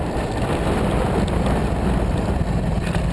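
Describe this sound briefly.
Bike-share bicycle rolling along a paved trail, with wind buffeting the camera's microphone and a few sharp clicks and rattles from the bike.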